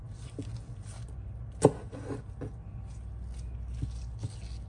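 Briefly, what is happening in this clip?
Chef's knife cutting soaked wood ear mushrooms on a wooden cutting board.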